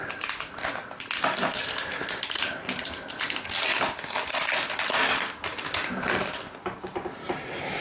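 Foil wrapper of a baseball card pack crinkling and tearing as it is opened by hand, with the loudest crackles about three and a half to five and a half seconds in.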